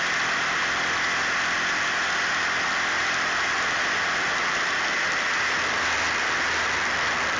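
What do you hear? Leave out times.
Moped engine running steadily while riding, with a strong hiss of wind and road noise.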